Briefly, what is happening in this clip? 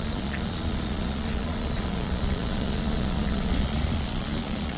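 Small truck's engine running at low speed, a steady low hum, with insects chirping in the background.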